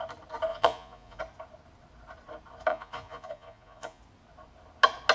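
Irregular light metallic clicks and taps of a wire hook tool and the AK hammer springs against the hammer and steel receiver as the springs are levered back onto the hammer. Each click rings briefly, with two sharper clicks in quick succession near the end.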